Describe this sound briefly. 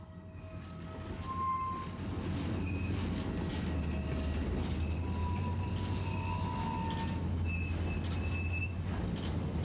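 Freight cars (autoracks, boxcars and tank cars) rolling past close by over a steady low rumble, their wheel flanges squealing on the rail in wavering high tones.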